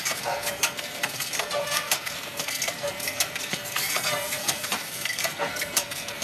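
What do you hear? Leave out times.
Factory machinery in two parts.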